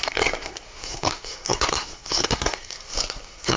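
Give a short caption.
Crushed white ice being chewed, close to a clip-on microphone: a dense, irregular run of crisp crunches that goes on without a break.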